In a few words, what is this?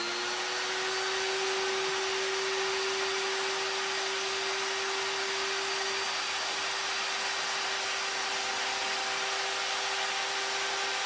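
die grinder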